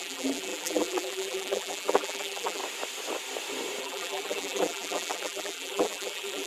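Soft sipping of tea and chewing of roti, with many small clicks and smacks over a steady background hiss.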